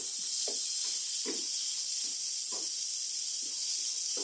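Boiled potato cubes sizzling in olive oil in a nonstick pan, with a steady high frying hiss. A wooden spatula knocks and scrapes against the pan about seven times as the potatoes are stirred.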